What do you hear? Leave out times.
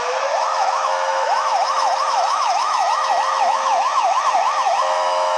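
Several ambulance sirens sounding at once.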